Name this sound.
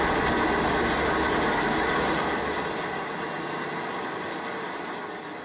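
rumble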